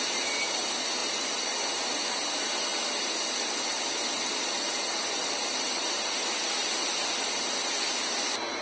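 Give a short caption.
Steady hiss of an automated powder coating line's spray booth.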